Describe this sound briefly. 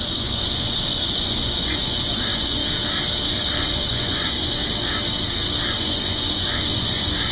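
Steady, high-pitched chorus of insects.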